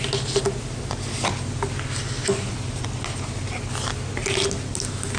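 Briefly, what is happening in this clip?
Tarot cards being flipped and laid down on a tabletop: a string of irregular light clicks and slaps of card stock. A steady low hum runs beneath.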